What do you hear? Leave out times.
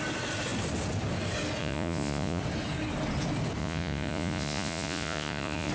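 Double-stack intermodal freight cars rolling past close by: a steady, loud rumble and clatter of steel wheels on the rail joints, with brief faint high-pitched wheel squeals now and then.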